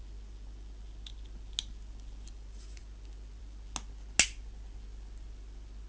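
Plastic model kit parts being pressed together by hand: a few light clicks, then one sharp snap about four seconds in as the chest halves seat together.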